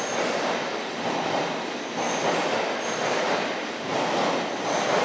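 NS VIRM double-deck electric train rolling slowly over station switches: wheels running on the rails with a knock about once a second, and several short high wheel squeals.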